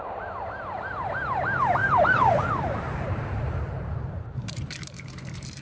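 Emergency vehicle siren on a fast yelp, about three rising-and-falling sweeps a second, growing louder to a peak about two seconds in and then fading away, over a low street rumble. A rapid run of clicks near the end.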